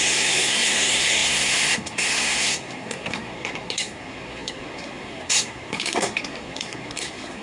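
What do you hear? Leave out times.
Electric drill drilling into the aluminium bell housing.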